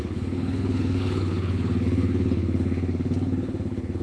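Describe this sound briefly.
Car engine running at low speed while the car drives slowly up a dirt road, a steady low hum heard from inside the cabin.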